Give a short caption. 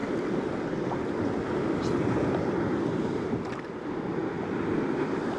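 Steady wind buffeting the microphone over the wash of sea water around a kayak, with a couple of short hisses.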